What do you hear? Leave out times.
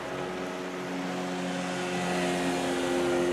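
Outboard motor running at a steady pitch as the boat travels, with a rush of water and wind over it.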